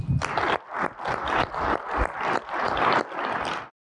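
Audience applauding, with a nearby pair of hands clapping at about three claps a second over the crowd's clapping. It cuts off suddenly just before the end.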